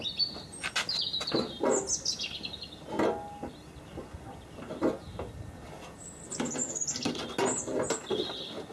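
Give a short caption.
Small birds chirping and trilling in short, repeated calls, mixed with scattered clicks and knocks as a car's front wing panel is handled and worked into place; a few of the knocks are sharp and louder than the birds.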